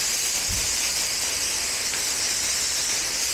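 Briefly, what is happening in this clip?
Pressure-washer wand spraying a high-pressure jet of water onto concrete, a steady high-pitched hiss.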